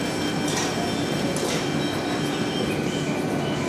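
Steady rumble and hum of an underground railway platform beside a stopped E235-1000 series electric train, with a couple of faint clicks.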